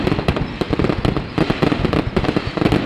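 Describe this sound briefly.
Fireworks display: aerial shells bursting in a dense, unbroken barrage of rapid bangs and crackling.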